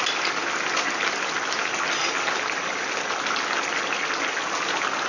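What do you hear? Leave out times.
Fish curry simmering in a pan: a steady bubbling hiss.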